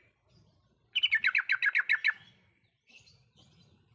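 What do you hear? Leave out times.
Yellow-vented bulbul (trucukan) calling.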